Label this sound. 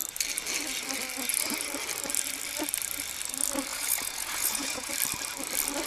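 fishing reel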